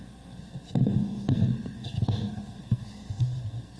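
Four dull thumps from a microphone being handled, spread unevenly over about two seconds, over a faint hum, while the room works on a microphone that Zoom listeners could not hear.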